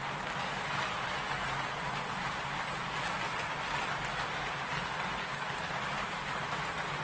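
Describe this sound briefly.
Roco HO-scale model electric locomotive hauling passenger coaches around the track, giving a steady running noise from its motor and its wheels on the rails.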